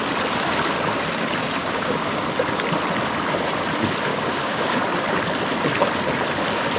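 Shallow mountain stream running over rocks: a steady rush of flowing water, with a brief drop-out near the start.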